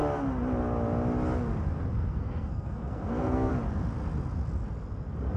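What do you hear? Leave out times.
Motorcycle engine revving up and down in several surges while riding, over steady road and wind noise.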